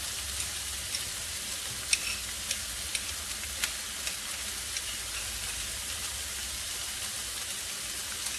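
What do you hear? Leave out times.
Sliced mushrooms, green bell pepper and onion sizzling steadily in a frying pan, with scattered small pops and crackles.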